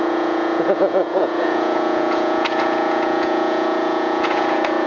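A steady, unchanging hum made up of several pitches, with a few spoken syllables about a second in and small clicks near the end.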